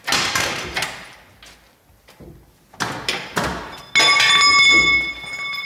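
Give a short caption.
Metal clanks and scrapes as a car engine hanging from an engine crane is worked loose from its bay.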